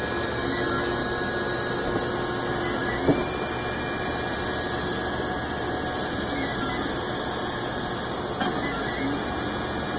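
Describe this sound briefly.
ORD Bot 3D printer printing.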